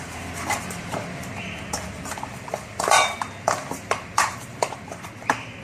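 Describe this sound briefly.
Hands working a lump of dough in a stainless-steel bowl: irregular knocks and clinks against the metal.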